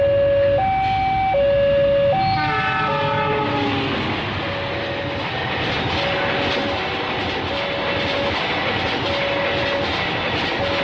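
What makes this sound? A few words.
level crossing alarm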